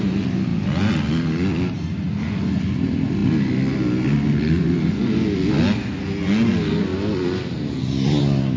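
Motocross motorcycle engines revving on the race track, their pitch climbing and dropping again and again as the riders work the throttle.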